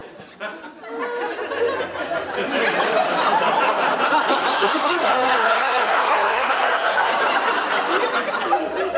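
Audience laughter, swelling from about one and a half seconds in and holding steady and loud through the rest.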